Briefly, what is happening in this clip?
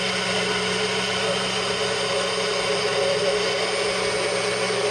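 Bullet-style personal blender motor running steadily under a pressed-down cup, blending a green liquid mix, with an even hum and whine that holds constant throughout.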